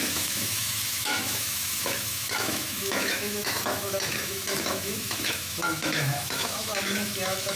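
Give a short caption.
Chicken, capsicum and onion sizzling in hot oil in a metal pot while a metal slotted spoon stirs them, scraping and clacking against the pan.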